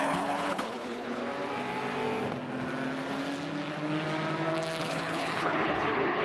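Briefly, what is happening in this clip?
Several race cars passing in a pack, among them a Porsche 911 GT3 Cup car and open-cockpit prototype racers. Their engines overlap, revving up and down in pitch as they brake and accelerate through a corner and shift gears.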